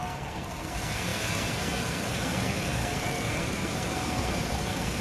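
Distant jet airliner's engines: a thin high whine that rises about half a second in and then holds steady, over a low rumble and hiss.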